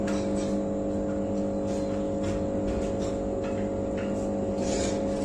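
Caged lovebirds giving short, sharp chirps, scattered irregularly a second or so apart, over a steady low electrical hum.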